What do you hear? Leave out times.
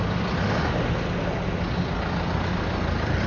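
Vintage Scania diesel trucks driving past one after another, their engines running steadily at low speed, the engine sound shifting sharply as each truck takes over.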